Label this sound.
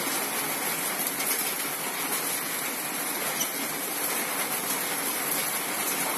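hiss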